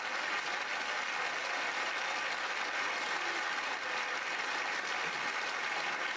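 Large theatre audience applauding steadily after a comedian's punchline.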